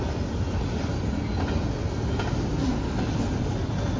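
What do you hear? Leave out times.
A train rolling steadily past at close range, its wheels clacking over rail joints.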